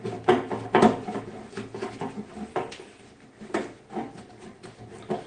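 A screwdriver turning out the fixing screw of a plastic basin pedestal cover: scattered light clicks and knocks with a few short squeaks as the screw turns.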